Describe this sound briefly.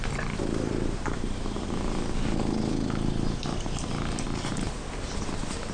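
A calico cat purring close by.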